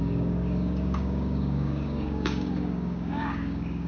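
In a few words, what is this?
engine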